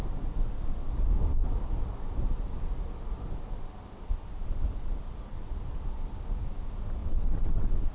I waited for quite a long time for the 3.30 from Romney to pull into view; I wanted to record its lonesome whistle ringing out against the bleak and treeless sky. But the train never came. Instead I found myself leaning on the station fence and listening to the dull drone of the power station, the shifting wind, the emptiness and the quiet. The occasional seagull chips in but the main sounds here are of the wind whipping about. Dungeness reminds me of the Wild West somehow. And standing at the station listening intently to the quiet sounds, I felt like I was in that amazing movie - Once upon a Time in the West. Mark and I kept singing the harmonica refrain from that film to each other as we traipsed back, no train to be found.